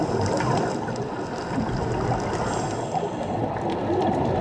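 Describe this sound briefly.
Underwater ambience picked up by a GoPro in its waterproof housing: a steady, fluctuating rush of water noise with faint scattered crackling.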